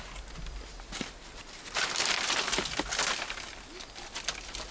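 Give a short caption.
Bamboo poles and slats knocking and clattering against each other as they are handled, laid in place and lashed together, with scattered sharp clicks and crackles. The knocks come irregularly, in thicker clusters a few times.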